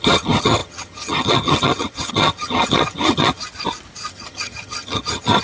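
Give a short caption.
Hatchet blade shaving thin curls off a stick of wood braced on a birch stump, carving a feather stick. It starts as scattered scrapes and taps.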